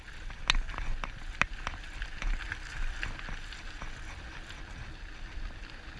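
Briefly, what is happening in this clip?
Mountain bike rolling over a gravel track.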